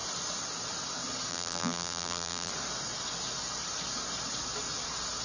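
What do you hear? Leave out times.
Kitchen sink faucet running in a steady hissing stream while hands are washed under it.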